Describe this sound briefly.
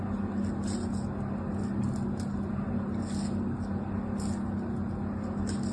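A craft knife blade scoring lines into a bar of soap.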